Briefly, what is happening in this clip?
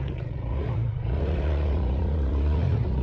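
All-wheel-drive off-road motorcycle engine running under load.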